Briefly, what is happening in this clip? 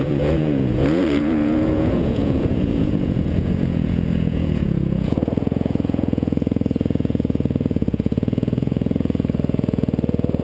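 Dirt bike engine heard onboard, revving hard up and down through the gears over a rough motocross track.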